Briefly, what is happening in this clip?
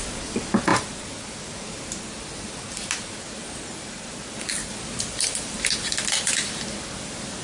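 Small metal paint cans in plastic shrink wrap handled in the hands: scattered sharp clicks and taps.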